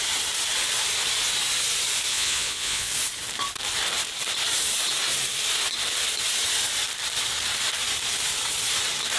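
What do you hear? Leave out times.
Rice vermicelli frying in a wok over low heat: a steady sizzling hiss, broken by scattered light clicks and scrapes as long chopsticks toss the noodles against the wok.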